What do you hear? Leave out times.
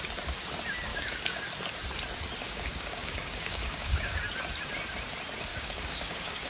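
Outdoor forest ambience: a steady hiss with a few short bird chirps and a faint steady high-pitched whine.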